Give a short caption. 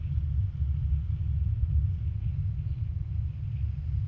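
Steady low rumble of wind buffeting and road vibration on a moving action camera travelling along a wet road.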